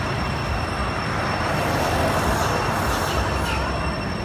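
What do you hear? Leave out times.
Steady outdoor background noise: a low rumble with a faint, thin high whine held on one pitch.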